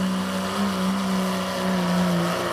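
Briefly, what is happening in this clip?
A diesel 4x4 pickup truck in the 2.6 smooth-bore turbo class pulling a sled at full throttle.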